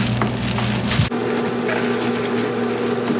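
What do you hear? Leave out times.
Cardboard model-kit box being opened and unpacked.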